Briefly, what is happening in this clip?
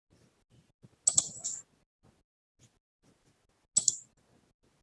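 Computer mouse clicking.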